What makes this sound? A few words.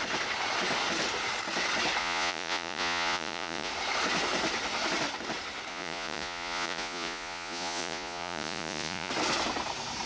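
train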